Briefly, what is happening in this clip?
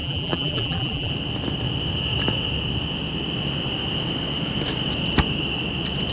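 A steady, high-pitched insect trill like crickets.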